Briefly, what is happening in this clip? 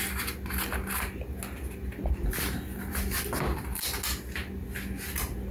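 Dry seasoning shaken from shaker bottles over raw oxtail pieces: irregular soft rattles and taps in short clusters.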